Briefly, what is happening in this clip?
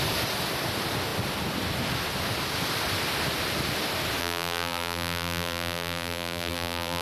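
Surf breaking and washing up the beach, with wind buffeting the microphone in a low rumble.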